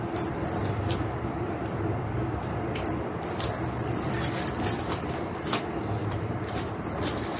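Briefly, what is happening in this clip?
Aluminium foil crinkling and rustling in short spells as it is folded and pressed around a cardboard disc, with scattered small clicks and taps.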